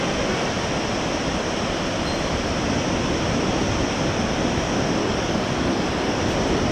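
Steady rush of a whitewater river flowing through the gorge far below.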